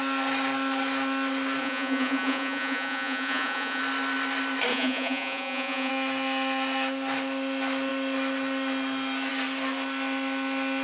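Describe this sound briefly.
Homemade CNC router's spindle driving an end mill through a 6061 aluminum billet: a steady whine over a hissing cutting noise.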